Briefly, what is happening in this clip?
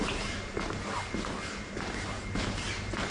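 Footsteps walking over stone and tiled paving through an arched passageway, short steps repeating throughout, over a low steady hum.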